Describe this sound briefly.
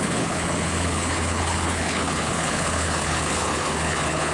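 A procession of large farm tractors (a Case IH, a JCB Fastrac and a Fendt among them) driving past one after another, their diesel engines running steadily and swelling as each one draws level, with tyres on the wet road.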